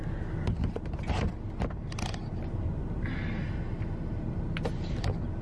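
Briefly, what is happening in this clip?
Clicks and knocks of a camera being handled and repositioned on a car dashboard, over the steady low rumble of the car.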